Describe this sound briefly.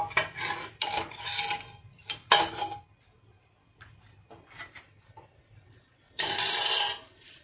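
A metal ladle scraping and clinking against steel dishes while chicken curry is served.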